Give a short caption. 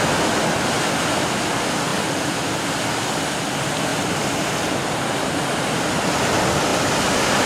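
Sea surf breaking and washing over a rocky shore.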